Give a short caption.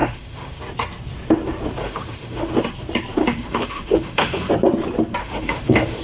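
Hand-scrubbing a carbon-fouled EGR valve from a Fiat Ducato: irregular rubbing and scraping strokes, with sharp clicks and knocks of the metal valve body throughout.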